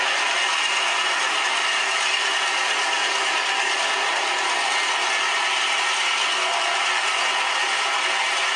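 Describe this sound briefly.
Recorded Skyraider radial-engine idle sound, played by a Shockwave sound module through two 3-inch speakers in a radio-control A-1H Skyraider model.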